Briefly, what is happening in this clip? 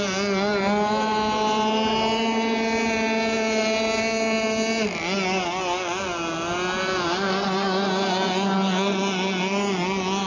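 Gasoline engine of a radio-controlled speedboat running at high revs as the boat skims the water.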